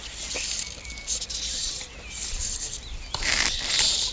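Wind rumbling on the microphone at the lake's edge, with a few short hissing rustles near the end.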